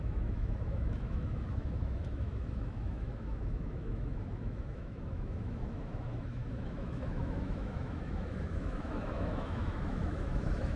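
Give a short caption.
City street traffic: a steady low rumble of cars running past, with no single event standing out.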